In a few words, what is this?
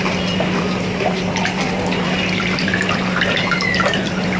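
eating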